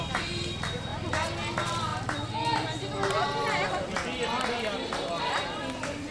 Soundscapes > Urban
Sound recorded in India where I explore the loudness produced by human activity, machines and environments in relation with society, religion and traditional culture.